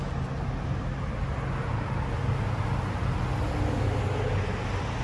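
Steady road-traffic noise from cars and motorway vehicles, swelling a little midway through.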